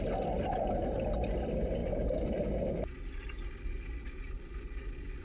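Muffled underwater water noise from swimming, picked up by a GoPro's microphone inside its waterproof housing. It drops to a quieter, thinner hiss about two and a half seconds in.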